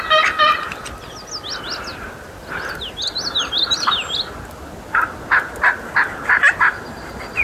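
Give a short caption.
Wild turkey gobbling in several rattling bouts.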